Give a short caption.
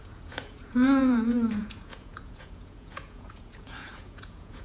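Bites of raw onion being chewed, with a scatter of small crunches.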